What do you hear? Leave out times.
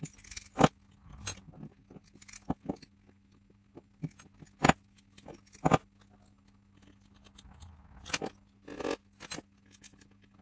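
Small metal clicks, taps and clinks as a six-pin Euro profile lock cylinder is taken apart by hand, its plug, pins and springs set down one by one into a plastic pin tray.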